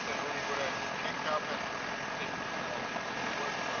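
York microchannel central air conditioner's outdoor condenser unit running steadily, its fan and compressor going, with a faint steady tone over the noise. The system is low on R-410A and refrigerant is being fed into its suction side.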